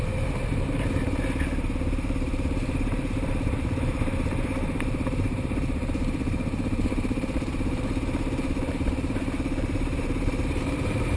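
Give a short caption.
Motorcycle engine running at low road speed, with a steady low wind rumble on the microphone.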